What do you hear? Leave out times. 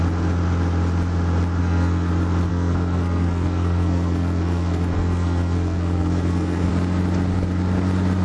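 A small boat's motor running steadily under way, a loud, even low drone with water and wind noise over it.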